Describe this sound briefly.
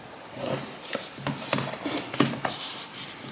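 Hands handling a rigid white cardboard box and opening its flip-top lid: faint rubbing of fingers on card with scattered light taps and scrapes.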